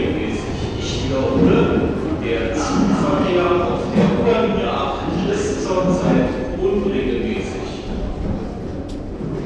berlin: u-bahnhof schönleinstraße - the city, the country & me: sweeper, train pulling into subway station, announcement
7 April 2009